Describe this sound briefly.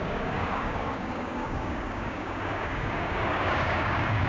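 Loud jet noise from the Boeing C-17 Globemaster III's four Pratt & Whitney F117 turbofans as the airlifter passes low and climbs away in a banking turn.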